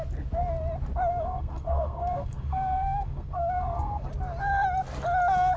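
Mourners wailing: a run of high, wavering sobbing cries, each about half a second long, over a low steady hum.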